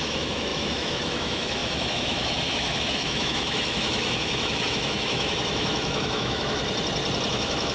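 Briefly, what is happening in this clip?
Diesel locomotive engine running steadily at close range.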